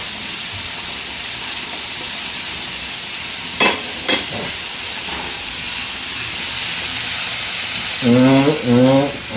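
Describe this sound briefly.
Pork chops and onions sizzling in a frying pan, a steady hiss, with a few clinks of utensils on the pan.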